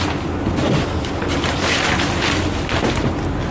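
Scattered soft knocks and rustles of shopping bags and shoe boxes being handled at a shop counter, over a steady low hum.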